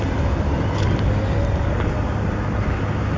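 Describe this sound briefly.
Diesel engine of a Volvo wheel loader running steadily as the machine drives, with a continuous low hum.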